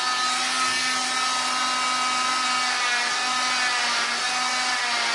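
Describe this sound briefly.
Electric oscillating cast saw running with a steady high whine, its pitch dipping briefly again and again as the blade is pressed into a fiberglass cast and eased off.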